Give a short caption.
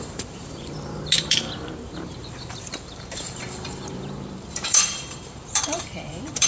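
Metal chain-link gate being opened and closed.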